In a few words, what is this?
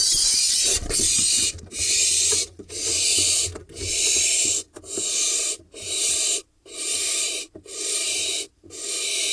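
barn owl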